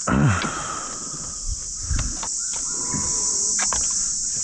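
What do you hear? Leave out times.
A steady, high-pitched insect chorus drones throughout, with scattered knocks and clicks over it.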